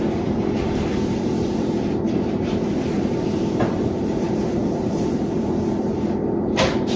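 A steady low kitchen hum with a faint knock about halfway through and a sharper click near the end, from utensils or a cupboard being handled.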